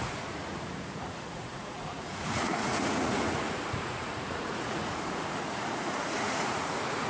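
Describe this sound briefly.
Small ocean waves breaking and washing in shallow surf.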